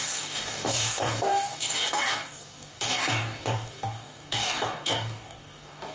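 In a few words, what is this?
spoon and pan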